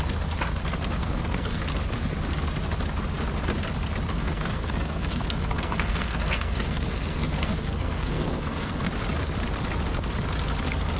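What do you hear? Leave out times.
Small fishing boat's engine running steadily, with water splashing and rushing against the hull.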